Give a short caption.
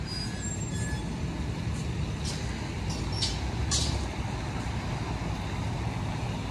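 Low outdoor rumble that slowly grows louder.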